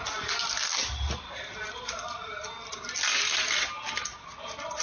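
Dry onion skin being peeled off by hand, papery tearing and crackling in two main bouts, about half a second in and again about three seconds in.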